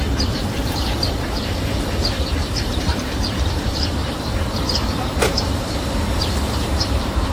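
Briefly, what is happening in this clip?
Small birds chirping in many short, high notes, over a steady low rumble.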